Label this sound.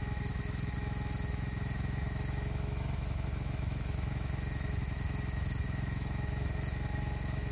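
insect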